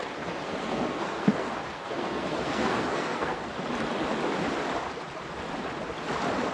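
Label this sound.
river water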